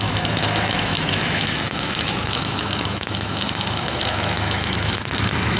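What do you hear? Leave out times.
Stick (shielded metal arc) welding on steel angle iron: a steady, dense crackle and sizzle of the arc as a bead is run along the joint without a break. A steady low hum runs underneath.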